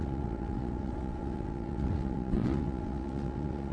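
Inside a moving double-decker bus: a steady low engine and road rumble with a constant hum. A single loud thump comes about two and a half seconds in.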